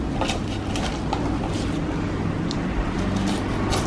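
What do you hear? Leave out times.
A fork squashing a soft, cooked head of garlic on a wooden board: wet squishing with scattered small clicks and crackles as the cloves are pressed out of their papery skins.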